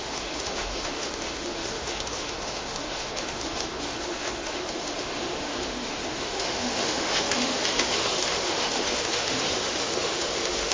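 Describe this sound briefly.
An N gauge model goods train, a class 24 diesel hauling assorted wagons, running along the track: a steady crackling hiss with many small clicks from the wheels and motor.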